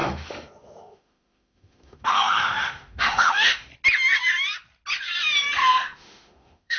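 A dog barking and yelping in a string of loud bursts, some with wavering high-pitched cries.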